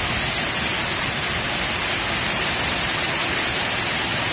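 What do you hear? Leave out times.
Heavy hailstorm downpour: a dense, steady hiss of hail and rain hammering the street and cars.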